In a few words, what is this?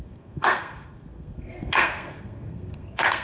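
hand clapping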